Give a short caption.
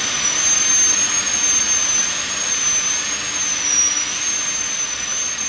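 High-speed air-turbine dental handpiece running with a steady high whine over a hiss of air, grinding a plastic typodont molar down for a crown preparation.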